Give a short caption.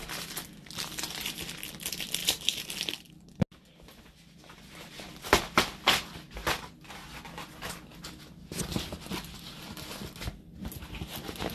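Plastic packaging crinkling and rustling as a diamond painting kit is unwrapped and its rolled, plastic-film-covered canvas is pulled out and flattened, with irregular crackles and a few sharp ticks.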